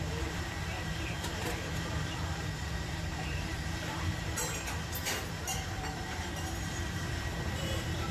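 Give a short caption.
Steady low rumble and indistinct voices of a street-food stall, with a few sharp metal clinks of a ladle and spatula against the iron dosa griddle.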